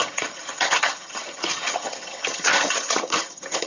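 Plastic packaging crinkling and crackling as it is handled and pulled open, with a sharp louder crackle at the start and another past the middle.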